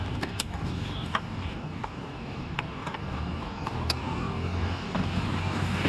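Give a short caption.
Plastic trim clips on a Maruti Suzuki Wagon R front door panel snapping home as the panel is pressed back onto the door.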